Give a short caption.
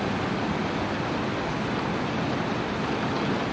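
Steady rain falling, an even hiss that holds at the same level throughout, with no distinct drops or thunder standing out.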